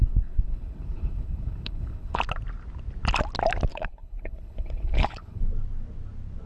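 Water sloshing and gurgling around a submerged camera, with a few sharp splashing sounds clustered between one and a half and three and a half seconds in and once more about four and a half seconds in.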